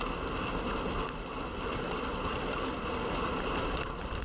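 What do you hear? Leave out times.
Wind rushing over the microphone and tyre noise from a road bike ridden at speed: a steady rushing noise, heaviest in the low end, with the odd brief bump.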